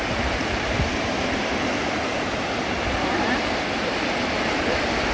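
Small sea waves washing in and out over a shallow sandy shore, a steady wash with no single break standing out.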